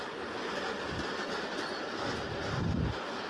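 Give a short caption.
G scale model train running around an oval of track: a steady whir and rattle of its motors and wheels on the rails, with a few low thumps.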